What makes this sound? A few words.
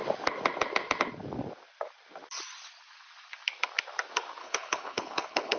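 wood tapping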